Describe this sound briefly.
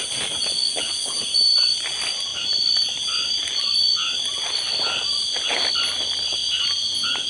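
Insect chorus of several steady high-pitched trills, one of them pulsing, with irregular footsteps and rustling through undergrowth.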